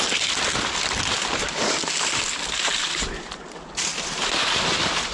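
Irregular rustling and crackling of dry leaves and twigs close by, with a short lull about three seconds in.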